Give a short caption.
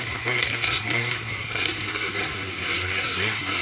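Racing lawn mower engine running hard, heard from the mower itself, rising and falling in pitch as the throttle opens and closes, with the engines of other racing mowers around it.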